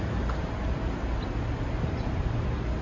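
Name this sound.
engine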